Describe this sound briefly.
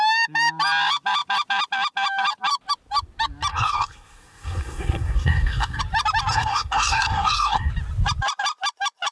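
A flock of geese calling in rapid, overlapping high honks.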